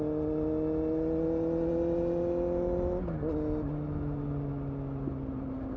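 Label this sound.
motorcycle engine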